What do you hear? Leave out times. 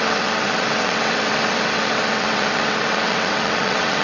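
High-pressure fogging system running: a steady hiss of water atomising through the fine-fog nozzles over a steady low mechanical hum.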